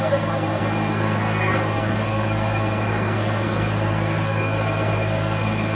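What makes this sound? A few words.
engine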